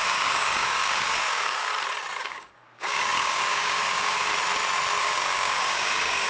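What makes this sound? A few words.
jigsaw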